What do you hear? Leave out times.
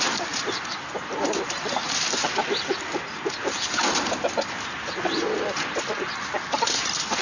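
Chickens flapping their wings and scuffling about in quick, irregular bursts, with a few short clucks.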